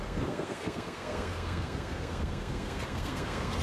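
Freight train's covered hopper cars rolling past, a steady rumble of steel wheels on rail with wind buffeting the microphone.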